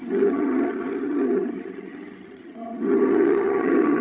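Steam locomotive chime whistle sounding two long blasts, each a steady chord of several tones, the second starting about three seconds in.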